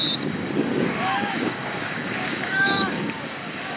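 Distant shouts and calls from players and people around an open soccer field, with wind rumbling on the microphone. A brief high steady tone sounds at the very start.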